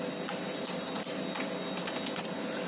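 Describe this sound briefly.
Computer keyboard keys pressed one at a time to step through BIOS menus: about eight separate clicks, spaced unevenly, over a faint steady hum.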